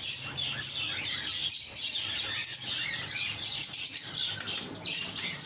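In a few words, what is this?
lovebird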